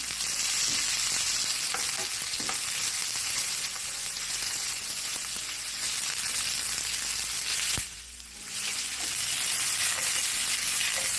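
Sliced onions, carrots and sweet and scotch bonnet peppers sizzling steadily in hot oil in a frying pan, being lightly sautéed to draw out their flavour. A few light clicks come as the vegetables are stirred with tongs. About eight seconds in, a sharp click is followed by the sizzle dropping away for under a second.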